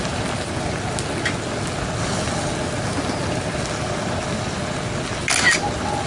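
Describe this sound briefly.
Open fire burning over a bed of plastic disposable lighters and cardboard, a steady hiss broken by sharp pops and cracks.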